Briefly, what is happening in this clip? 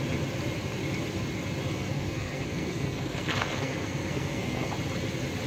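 Steady rush of moving water in a small pool, with a few short, separate splashes as a child slaps and splashes the water.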